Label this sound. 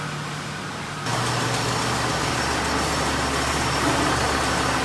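truck engine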